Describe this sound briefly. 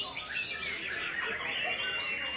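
Several caged white-rumped shamas (murai batu) singing at once, a dense, unbroken chorus of clear whistles, rapid trills and harsh squawking notes overlapping.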